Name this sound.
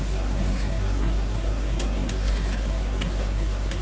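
keyboard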